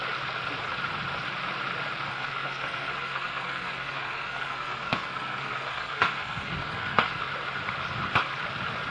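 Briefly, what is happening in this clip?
Steady rush of water at a dam.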